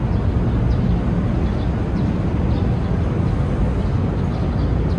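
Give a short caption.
Steady low rumble of city background noise, with faint light ticks over it.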